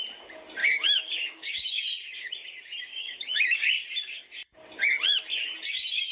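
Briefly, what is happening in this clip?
Cockatiels chirping and calling in a near-continuous stream of short, often rising chirps, broken by a few brief lulls.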